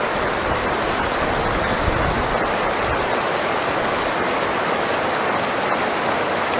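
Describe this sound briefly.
Shallow river rapids rushing over and between boulders: a steady, even rush of water.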